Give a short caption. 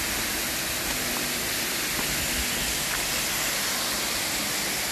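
Steady hiss of falling water.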